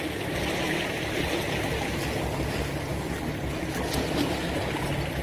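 Low, steady hum of an idling boat motor over a haze of water and wind noise, with a few faint ticks.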